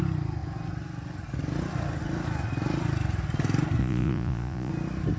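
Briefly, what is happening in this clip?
Small motorcycle engine revving up and easing off over and over, with several loud swells, as the rider lifts the front wheel in wheelies. A few sharp clicks and knocks are heard along the way.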